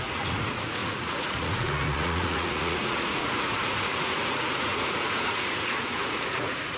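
Tractor engine running under strain. Its pitch rises about two seconds in and it drops away about a second later, under a steady loud hiss of noise.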